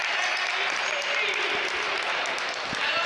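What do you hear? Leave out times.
Basketball game in a sports hall: the ball bouncing, sneakers squeaking on the court in many short high squeals, and players and spectators calling out.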